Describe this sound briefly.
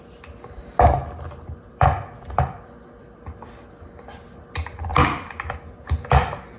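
A large kitchen knife cutting down through a stack of thin pastry sheets and knocking on a wooden cutting board, in irregular knocks.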